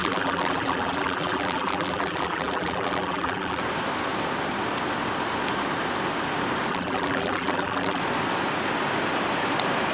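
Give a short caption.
Ocean surf breaking steadily on a sandy beach, a constant rushing noise.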